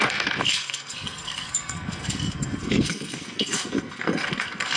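Keys jangling amid a run of sharp clicks and rattles.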